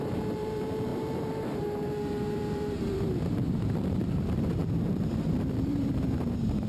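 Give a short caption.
BMW S1000RR superbike's inline-four engine at high revs, heard from on board with wind rush.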